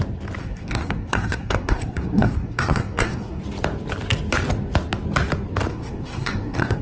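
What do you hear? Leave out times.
A deck of tarot cards being shuffled by hand.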